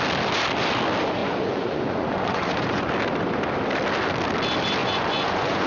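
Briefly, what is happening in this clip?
Loud, steady wind rush buffeting the microphone of a phone held out from a moving motorcycle.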